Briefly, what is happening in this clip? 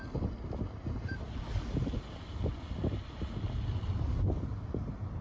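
A car on the road.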